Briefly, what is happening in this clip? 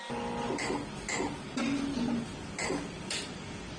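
Mindray BC-2600 auto hematology analyzer running its tubing test, its mechanism clicking over a steady hum.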